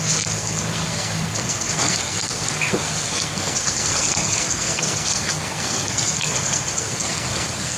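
High-pitched chirring of insects in trains of rapid ticks that start and stop every second or two, over a low steady hum, with a few sharp clicks and crackles.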